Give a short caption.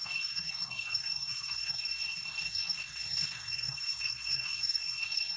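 Steady high-pitched insect drone, a continuous shrill buzz that holds one pitch without a break.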